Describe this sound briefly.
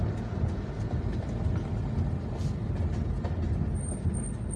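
Steady low rumble of a car's engine and road noise heard from inside the cabin.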